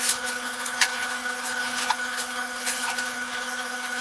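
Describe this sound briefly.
A steady motor hum with a few light clicks.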